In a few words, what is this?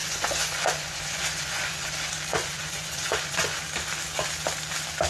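frying rice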